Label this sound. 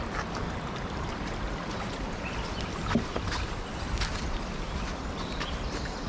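birds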